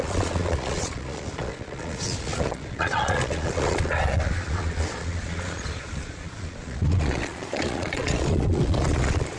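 Wind on the microphone, with rustling and footsteps through long grass as the camera is carried. The handling and footstep noise gets louder about seven seconds in.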